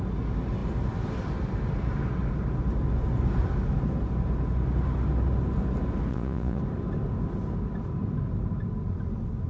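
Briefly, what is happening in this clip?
Road and engine noise inside a moving car.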